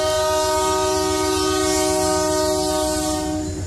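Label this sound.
train horn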